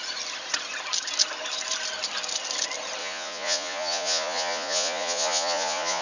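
Rapid irregular plastic clicking of a 5x5 puzzle cube's layers being turned by hand.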